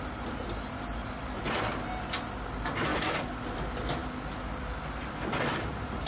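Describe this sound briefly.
Radio-controlled construction machinery working: a steady whine of small motors and pumps.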